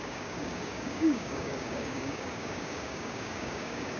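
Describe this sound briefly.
Rushing river water running over rocks, a steady noise.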